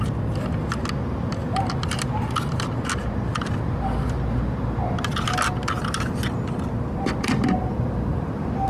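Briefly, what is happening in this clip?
Small plastic toy trucks clicking and clattering as they are turned in the hand and picked up, in clusters of quick clicks.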